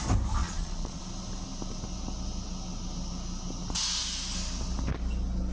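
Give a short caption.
Steady low hum of the M7 railcar, heard inside its small restroom, with scattered clicks and knocks.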